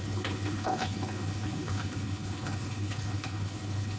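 Onions sizzling as they fry in hot oil, browned to a reddish colour, while a spoon stirs and scrapes the pot with a few sharp clicks.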